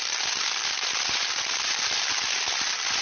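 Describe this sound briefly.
Crackling fountain firework going off. It starts with a few scattered pops and crackles.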